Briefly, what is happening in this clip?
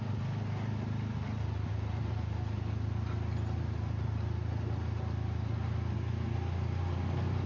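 Autopia ride car's engine running steadily as the car drives along the guided track, a loud, even low drone picked up from a camera mounted on the car's hood.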